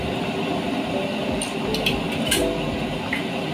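Dark soy braising liquid boiling in a large metal pot, a steady bubbling rush, with a few light clinks about halfway through.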